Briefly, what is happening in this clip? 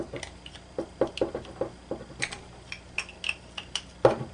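Metal clinking, tapping and knocking as an adjustable wrench and small parts are handled against a model four-stroke glow engine.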